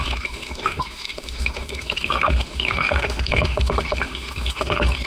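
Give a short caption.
Shallow river current heard through a camera submerged among riverbed stones.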